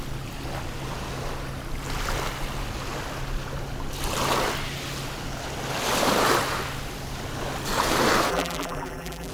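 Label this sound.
waves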